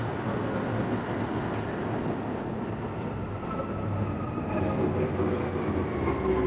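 A train passing, a steady rumble with a whine that falls slowly in pitch over the second half.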